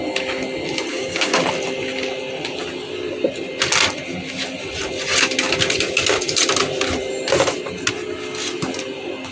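Scattered clicks, knocks and rustles of gloved hands handling a bare laptop motherboard and its parts on a workbench, with the sharpest click about three and a half seconds in and a cluster of them a little later. A steady faint hum runs underneath.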